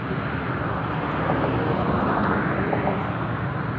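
A passing motor vehicle: a broad engine and rushing noise that swells to its loudest a little after the middle and then fades.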